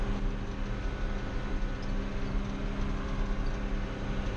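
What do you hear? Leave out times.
Old John Deere tractor's engine running steadily as the tractor is driven along, heard from inside its cab.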